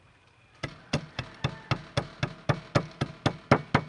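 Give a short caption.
Wooden pestle pounding seeds in a wooden mortar: one knock.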